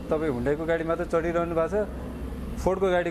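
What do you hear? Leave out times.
Speech only: a man talking in a low voice, with no other sound standing out.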